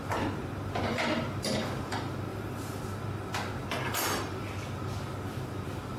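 Kitchen clatter of metal tongs knocking against a griddle and the gas stove's grate while rotis are turned: several short clinks and knocks, the loudest about four seconds in, over a steady low hum.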